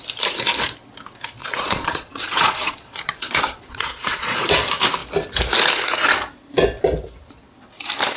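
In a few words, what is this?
aluminium foil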